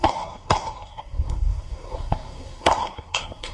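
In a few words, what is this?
handgun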